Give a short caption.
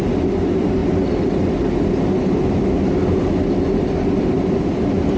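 Cabin noise of a Boeing 737-300 taxiing, heard from a seat over the wing: a steady low rumble from its CFM56-3 turbofan engines and the rolling airframe.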